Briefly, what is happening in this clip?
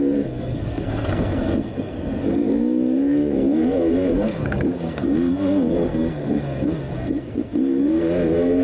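Dirt bike engine revving hard and backing off again and again under a rider's throttle.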